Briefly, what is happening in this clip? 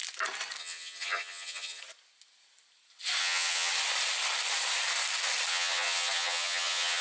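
Food frying in hot oil in a pan.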